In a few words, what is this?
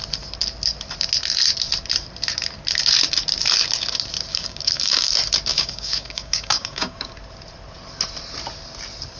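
card pack wrapper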